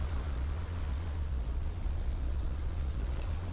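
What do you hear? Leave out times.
Boat engines running steadily under way, a low even hum, with the rush of the churning wake and wind on the microphone.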